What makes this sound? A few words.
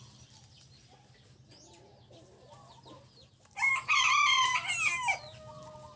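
rooster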